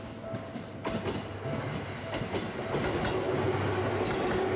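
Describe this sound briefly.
A Japanese level-crossing warning bell rings steadily as a Seibu Red Arrow limited-express electric train passes, its wheels clacking over the rail joints.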